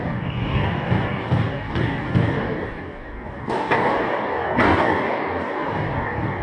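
Squash rally: the ball being struck by rackets and hitting the court walls. Lighter knocks come first, then two loud, sharp hits about four and five seconds in.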